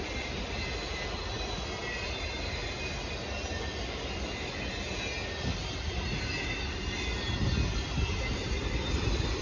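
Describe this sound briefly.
Freight train cars rolling past: a steady rumble of steel wheels on rail, with a high squeal from the wheels.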